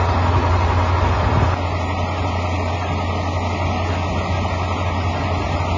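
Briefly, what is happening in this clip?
Heavy military truck's engine idling: a steady low hum with no blasts or launches.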